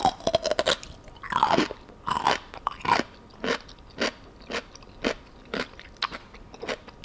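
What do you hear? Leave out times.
A person chewing crunchy food close to the microphone.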